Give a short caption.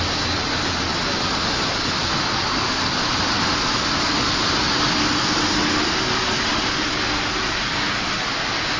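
Snack-food extrusion production line running: a steady, loud blend of electric-motor hum and machine noise with a faint high whine.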